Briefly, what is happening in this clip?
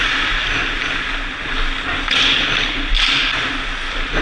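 Hockey skate blades scraping and hissing on rink ice.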